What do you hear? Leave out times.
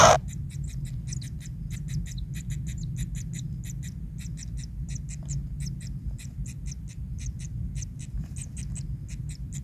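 Kingfisher nestlings begging in the burrow.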